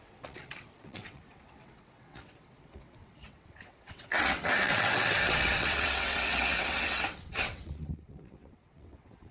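Power drill running for about three seconds as it drives a screw into metal roofing, with a short second burst just after. Light clicks and knocks come before it.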